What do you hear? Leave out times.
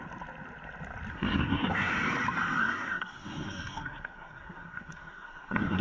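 Scuba diver breathing underwater through a regulator.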